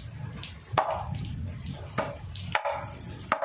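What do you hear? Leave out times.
A few sharp knocks of kitchen utensils or cookware being handled, four in all, most with a short ring after them, over a steady low rumble.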